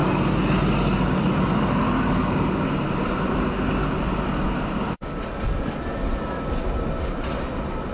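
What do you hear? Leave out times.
XPT diesel power car running under load as it pulls away, its engine noise slowly easing.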